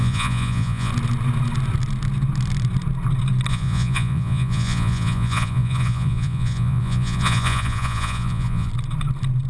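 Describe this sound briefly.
Mazda Miata's four-cylinder engine driven hard, its pitch rising and falling again and again as the car accelerates and slows through an autocross course, heard from inside the open cockpit.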